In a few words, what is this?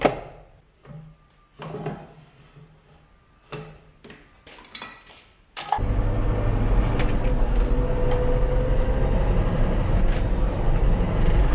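tractor engine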